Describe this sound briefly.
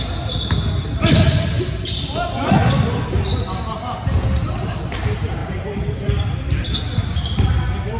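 Basketball game play: a ball bouncing on a hardwood gym court, with players' indistinct calls and shouts, all echoing in a large gym.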